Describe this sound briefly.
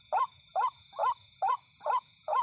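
White-breasted waterhen calling.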